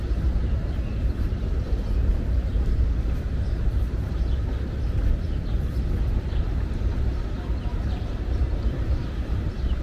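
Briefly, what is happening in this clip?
Outdoor park ambience.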